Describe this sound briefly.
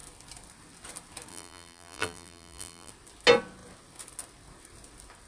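Rolled egg omelette (gyeran-mari) sizzling faintly in a frying pan, with scattered light taps of a metal spatula against the pan.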